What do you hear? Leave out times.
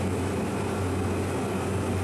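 Refrigeration condensing units running: Copeland compressors with their condenser fans, a steady low hum under an even rush of air.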